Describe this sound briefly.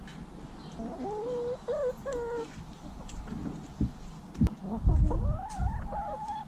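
Domestic hens clucking and making drawn-out, wavering calls in several bouts.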